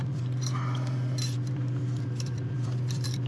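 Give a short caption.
Light metallic clinks and ticks as a sailboat backstay's rigging turnbuckle is worked loose by hand, over a steady low hum.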